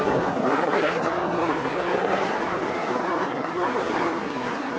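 Wind buffeting the camcorder's microphone: a steady, loud rushing noise.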